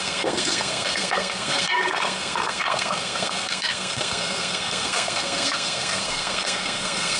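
Metal pot lid lifted off a steaming pot and set down on a stone stove top: a clank about half a second in, then a ringing clatter of metal one and a half to two and a half seconds in, followed by a few single knocks and clicks over a steady low hum.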